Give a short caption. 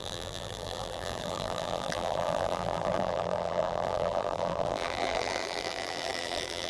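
16mm-scale live-steam model locomotive hauling coaches along a garden railway track.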